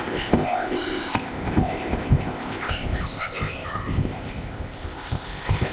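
Wind buffeting the microphone over surf and paddle splashing as a dragon boat crew paddles away, with scattered distant shouts from the crew.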